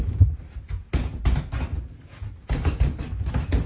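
Punches landing on a freestanding body-opponent dummy (BOB): dull thuds in quick flurries of several blows, with short gaps between the bursts.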